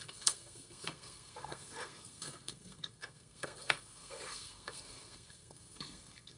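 Closed-mouth chewing of a chewy jelly sweet: irregular small wet clicks and smacks, a few each second, the loudest about half a second in and again near four seconds.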